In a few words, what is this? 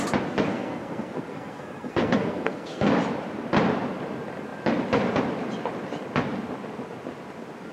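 fireworks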